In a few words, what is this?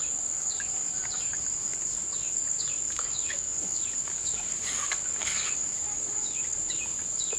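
insects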